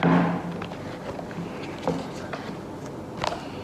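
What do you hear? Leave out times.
Handling noises as a watch is taken out of its presentation box: a few sharp clicks and knocks.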